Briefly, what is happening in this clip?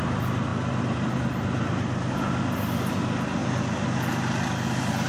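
Two CN diesel locomotives pass close by under power at the head of a freight train.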